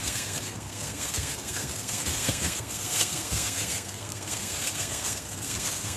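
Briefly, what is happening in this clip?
Plastic-gloved hand kneading pork chops in their soy-sauce marinade: irregular crinkling and rustling of the plastic glove with small wet clicks, over a steady hiss and low hum.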